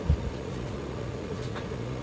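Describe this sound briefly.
A steady low mechanical hum like a room fan or air conditioner.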